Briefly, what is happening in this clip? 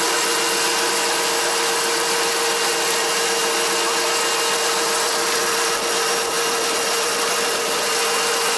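Tractor engine running steadily under load, driving a PTO-powered Kobashi Gaia levee builder as its disc shapes the mud levee at the field edge: an even mechanical drone with a few steady held tones.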